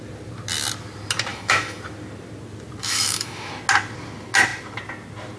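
Ratchet wrench loosening the connecting-rod cap nuts on a Honda D16A6 engine: three short rasping runs of the ratchet clicking over, with a few sharp metallic clicks between them, all faint.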